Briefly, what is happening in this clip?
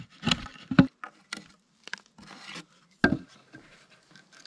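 Hand tools working wood: irregular sharp knocks and scraping.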